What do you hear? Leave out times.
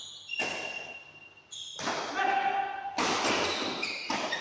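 Badminton doubles rally.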